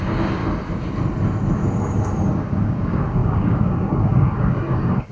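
Car driving along a road, heard from inside the cabin: steady engine and road noise. It cuts off abruptly near the end.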